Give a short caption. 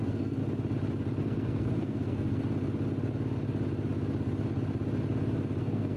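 2010 Yamaha YFZ450R quad's single-cylinder four-stroke engine being started.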